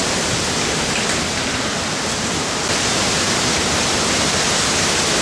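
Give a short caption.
Typhoon wind and driving heavy rain: a steady, loud rushing noise.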